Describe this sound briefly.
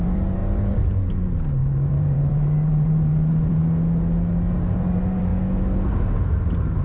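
Subaru WRX's turbocharged flat-four accelerating through the gears, heard from inside the cabin.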